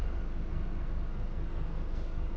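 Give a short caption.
Scania N250UD double-decker bus on the move, heard from inside the upper deck: its five-cylinder diesel engine and the road noise make a steady low rumble.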